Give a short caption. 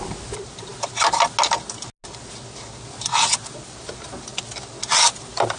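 Wooden strips and a wooden drawer box knocking and clattering as they are handled and pushed into a shelf cube, a scatter of sharp knocks, some in quick pairs.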